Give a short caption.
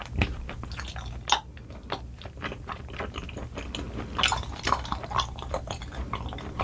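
Close-miked chewing of soft, chewy rice cakes in cream sauce, with many small wet mouth clicks and smacks, over a steady low hum.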